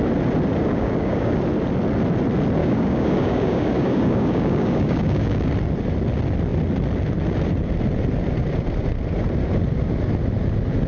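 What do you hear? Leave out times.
Kawasaki Ninja 650 parallel-twin sport bike cruising at highway speed: a steady rush of wind on the microphone blended with the engine's even drone, holding the same level throughout.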